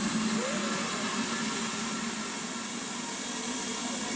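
BR Standard Class 4MT steam locomotive standing with steam hissing loudly and steadily, a constant high-pitched rush of escaping steam.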